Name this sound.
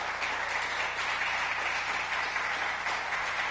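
applause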